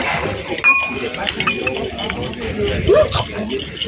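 Outdoor table ambience with murmuring voices and a sharp clink of tableware about a second in, followed by a fainter ring. Just after three seconds comes a short rising cry.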